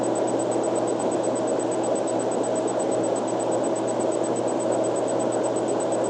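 Steady background hiss and low hum of the recording itself, with a faint high-pitched tone pulsing rapidly and evenly. No distinct handling or snipping sounds stand out.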